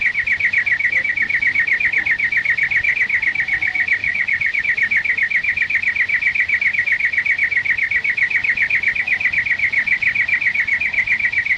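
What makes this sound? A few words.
greenfinch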